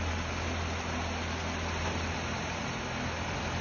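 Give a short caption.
Tracked combine harvester's engine running steadily with a deep hum as the machine is driven up onto a trailer.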